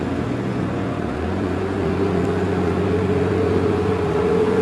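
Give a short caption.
Swaraj 969 FE tractor's diesel engine running under load while pulling a mouldboard plough through grassy soil. The engine note climbs slowly.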